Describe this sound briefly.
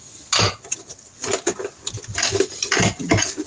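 Quick, light hammer taps on a large screwdriver used as a drift between the crankshaft flange and a Norton Commando's aluminium crankcase, easing the cases apart.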